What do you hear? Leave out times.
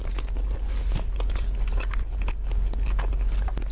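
Close-miked biting and chewing of a griddled flatbread wrap with a meat filling: wet, crackly mouth sounds with many small clicks, pausing briefly a few times, over a steady low hum.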